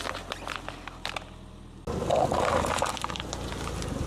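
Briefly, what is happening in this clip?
A car tyre rolling over and crushing plastic butter tubs, squeeze-pop packets and candies. There are several separate bouts of cracking, crunching and crinkling, one after another, with short quieter gaps between them.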